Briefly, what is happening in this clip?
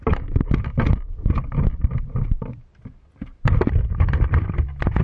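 1/16 Traxxas Mini E-Revo VXL electric RC truck driving fast, heard from a camera on its body.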